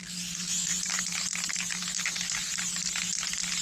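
Aerosol spray-paint can being shaken, its mixing ball rattling in a steady run of sharp clicks about three or four a second.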